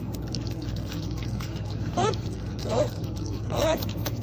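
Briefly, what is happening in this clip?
Beaver chewing, rapid crunchy clicks.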